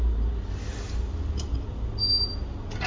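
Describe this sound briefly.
Small hard clicks and taps of repair tools against a smartphone's plastic and metal parts during disassembly.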